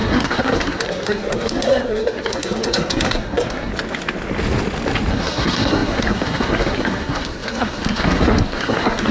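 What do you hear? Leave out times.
Mountain bike riding down a leaf-covered dirt singletrack: steady tyre noise on dirt and dry leaves mixed with wind on the microphone, and short knocks and rattles from the bike over bumps.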